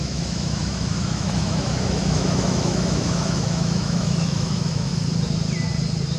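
A steady low mechanical hum with a constant high-pitched whine above it, and a faint short chirp near the end.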